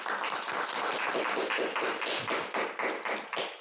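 A small audience applauding, the clapping thinning out and dying away near the end.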